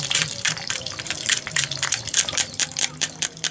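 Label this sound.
screwdriver tapping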